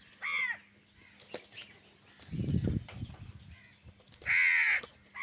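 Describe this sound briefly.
House crows cawing while feeding together.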